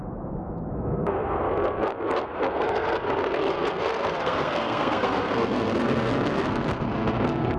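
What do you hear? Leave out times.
Twin Pratt & Whitney F119 jet engines of F-22 Raptors taking off in afterburner and passing overhead.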